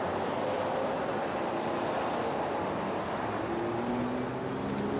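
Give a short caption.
Steady traffic noise.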